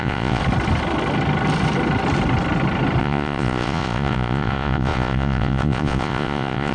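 Boat engine running steadily under a low, gusty wind rumble on the microphone; the sound cuts off suddenly near the end.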